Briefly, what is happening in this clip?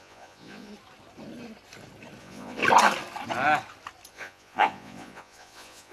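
Dogs of a large pack feeding together from pans.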